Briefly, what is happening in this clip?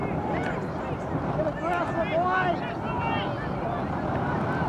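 Steady wind rumble on the microphone.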